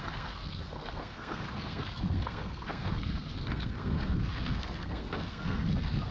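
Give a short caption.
Sea water splashing and swishing around a moving stand-up paddleboard, rising and falling irregularly, with wind rumbling on the microphone.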